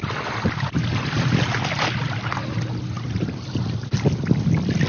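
Sea washing against rocks, with wind buffeting the microphone as a low rumble.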